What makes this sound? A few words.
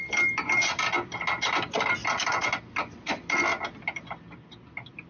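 ratchet wrench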